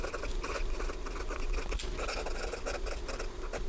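Visconti Mirage Mythos fountain pen with a broad steel nib writing quickly on paper: a run of short, quick scratching strokes.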